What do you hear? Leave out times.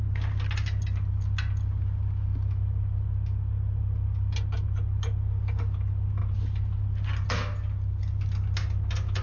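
Ford F-150 Raptor's twin-turbo EcoBoost V6 idling with a steady low rumble. Over it come scattered metal clinks and rattles of the trailer's safety chain and hitch hardware being handled.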